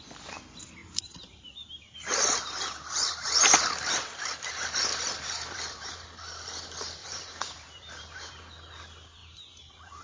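Wltoys 12428-B 1/12-scale electric RC truck driving over loose dirt and gravel. Its tyres make a gritty rush with scattered clicks that swells about two seconds in, is loudest around four seconds, and fades after six as the truck moves away.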